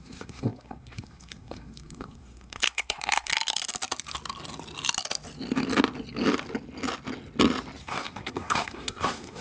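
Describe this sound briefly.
Nacho tortilla chips being bitten and chewed.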